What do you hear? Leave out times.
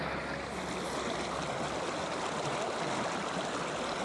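Steady rush of flowing river water.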